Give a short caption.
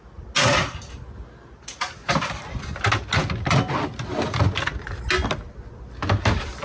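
A DVD player's plastic and sheet-steel casing being pried apart and handled by hand: irregular clatter, knocks and scraping of the panels.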